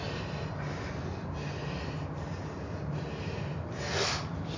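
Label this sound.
breathing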